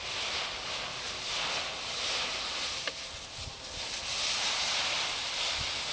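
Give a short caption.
Dry autumn leaves rustling and crunching in a deep pile as a Siberian husky moves and burrows through it. The rustling swells and fades in waves.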